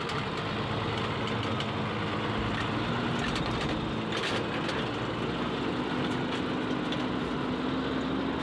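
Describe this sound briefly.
Claas Lexion combine harvester's diesel engine running steadily.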